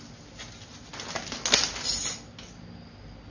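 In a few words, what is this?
knocking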